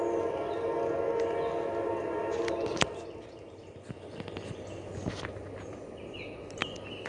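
Locomotive horn sounding a long steady chord that cuts off about two and a half seconds in, ending with a sharp click. Birds chirp faintly afterwards.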